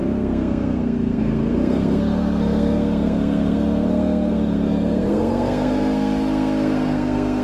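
Polaris Sportsman 1000 XP ATV's twin-cylinder engine running loud through a homemade muffler while being driven. The engine note dips and climbs twice as the throttle changes, settling at a higher steady pitch about five and a half seconds in.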